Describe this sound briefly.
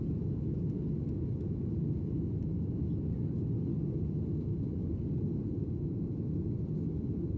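Steady low roar inside the cabin of a Boeing 737 climbing just after takeoff: its jet engines at climb power mixed with rushing airflow, heard from a seat beside the wing.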